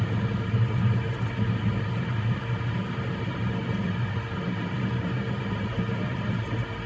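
Voron 3D printer printing: a steady hum of its fans, with the stepper motors whirring and warbling as the toolhead moves.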